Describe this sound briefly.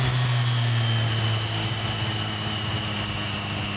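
Stock Triumph Street Triple 765R's three-cylinder engine running through its stock exhaust while cruising, a steady note with wind noise.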